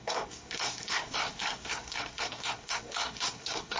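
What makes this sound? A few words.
screwdriver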